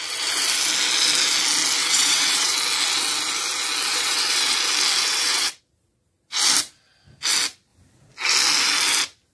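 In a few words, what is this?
aerosol can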